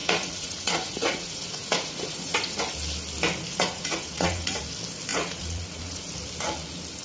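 Chopped onions sizzling in hot oil with cumin seeds and curry leaves in a kadai, stirred with a metal slotted spoon. The steady hiss of the frying is broken by repeated scraping strokes of the spoon against the pan.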